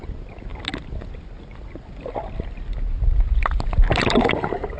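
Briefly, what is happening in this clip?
Muffled underwater sound: a steady low rush of moving water, broken by a few louder irregular bursts and knocks.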